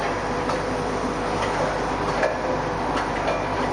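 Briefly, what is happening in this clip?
Automatic plastic bottle cap assembling and slitting machines running: a steady mechanical rattle and hum with irregular light clicks throughout.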